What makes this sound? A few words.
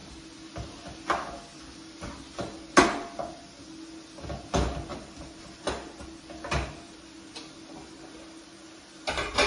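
frying pan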